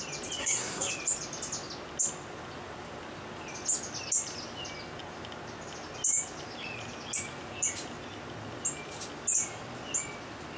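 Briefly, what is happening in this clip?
Northern cardinal chip notes.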